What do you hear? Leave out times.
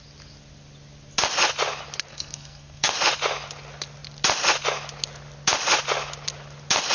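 Suppressed gunshots through a Tion Grenadier 45 suppressor.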